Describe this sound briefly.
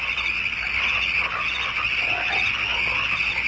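Night chorus of crickets chirping in a steady, evenly pulsing trill, growing steadily louder throughout.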